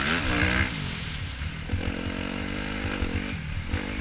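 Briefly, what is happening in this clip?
2015 Yamaha YZ250F's 250 cc four-stroke single-cylinder engine revving hard and backing off again and again as the bike is ridden around a motocross track, its pitch climbing through each gear and dropping at each shift or closed throttle. Gusts of wind rushing over the helmet camera come and go over it.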